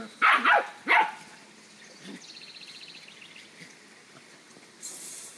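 Puppies barking: four quick, high barks in the first second and a half, then quieter.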